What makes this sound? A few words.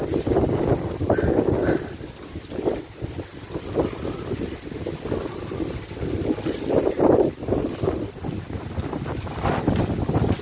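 wind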